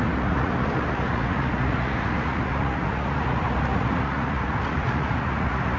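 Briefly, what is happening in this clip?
Steady outdoor city ambience, mostly a low hum of distant traffic.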